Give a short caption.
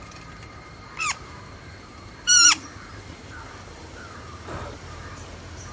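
Green-cheeked conure chicks giving short squawking calls, about a dozen spaced irregularly.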